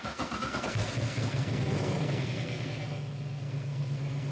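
V8 engine swapped into a Porsche 986 Boxster, cranking on the starter and catching about a second in. It runs up briefly, then settles into a steady idle.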